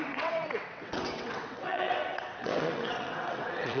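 Table tennis ball clicking off bats and the table during a rally, with voices calling out in the hall.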